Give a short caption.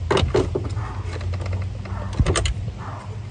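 Hands handling and fitting the plastic fuse box and nearby engine-bay parts: a string of clicks, knocks and light rattles.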